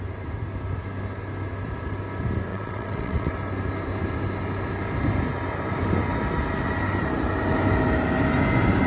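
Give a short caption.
Diesel engine of a Champion 740 motor grader working through snow.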